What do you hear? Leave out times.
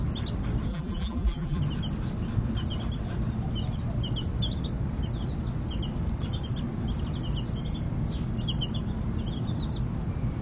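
A brood of baby chicks peeping continuously, many short high chirps overlapping, over steady low background noise.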